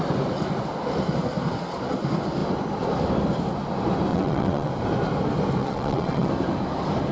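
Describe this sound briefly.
Intermodal container freight train's flat wagons rolling past at speed: a steady, loud rumble of steel wheels on rail, with a faint high-pitched ring above it.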